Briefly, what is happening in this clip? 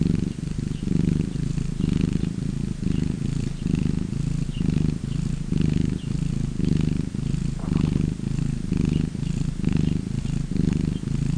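Domestic cat purring.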